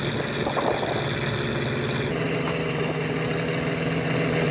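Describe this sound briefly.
Ferrari Testarossa's flat-12 engine running at a steady note.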